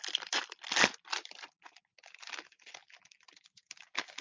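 Cellophane wrapper of a Panini Mosaic cello pack of football cards crinkling and tearing as it is ripped open by hand: a run of irregular crackles, loudest about a second in.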